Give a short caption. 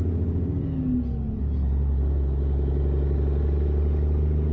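Cabover Peterbilt 362 semi truck's diesel engine pulling a heavy load.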